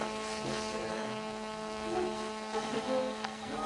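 A steady electrical buzz with a string of evenly spaced overtones, faint voices underneath; the buzz cuts off near the end.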